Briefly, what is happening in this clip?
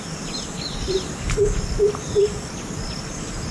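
Waterside outdoor ambience: a steady high chirring of insects, with scattered short bird chirps over a low rumble of wind.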